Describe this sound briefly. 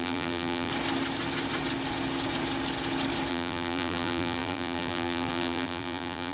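Chinese mini lathe running steadily, an end mill in its chuck milling a slot into a brass tube held in a toolpost vice: a steady motor hum with a constant high-pitched whine.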